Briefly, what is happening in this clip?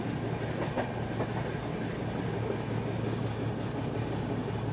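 Two passenger trains running side by side at speed, heard from an open coach doorway: a steady, loud rumble of wheels on rail.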